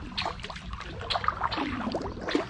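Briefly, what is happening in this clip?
Kayak paddling: the paddle blades dip and splash in the water, with water trickling and dripping off them between strokes.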